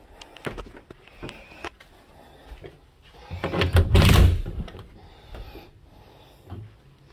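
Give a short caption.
Handling noise from a handheld camera being carried through rooms: scattered light clicks and knocks.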